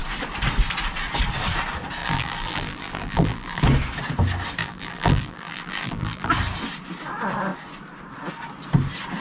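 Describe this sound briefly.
Newborn basset hound puppy giving brief high squeals and whimpers as it squirms. Its paws and the handler's hands rub and knock on a plastic pet scale.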